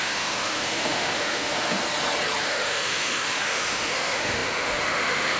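Vacuum cleaner running steadily, pulling air through a winged pivoting floor brush on a hard floor: an even, airy suction rush.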